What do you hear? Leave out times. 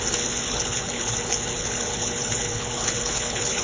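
Steak sizzling and crackling in a frying pan, steady throughout, over a constant mechanical hum.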